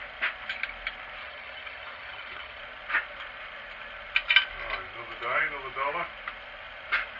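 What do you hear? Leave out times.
Scattered light metallic clicks and clinks of small hand tools and steel parts being handled on a milling-machine vise.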